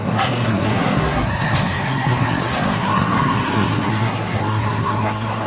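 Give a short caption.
A roller coaster train rumbling along its wooden track as it climbs the first hill.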